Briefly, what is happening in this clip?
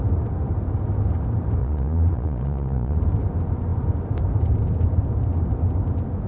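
Steady low rumble of a car's engine and tyre noise on the road, heard from inside the moving car's cabin.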